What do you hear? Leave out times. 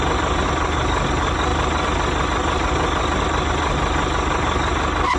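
A small motor running steadily with an even mechanical whirr.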